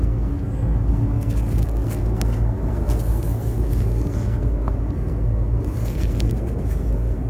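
Steady low outdoor rumble, with a few faint clicks and rustles as a magnet-fishing rope is handled.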